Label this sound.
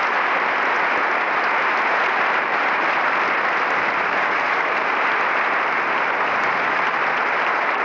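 applause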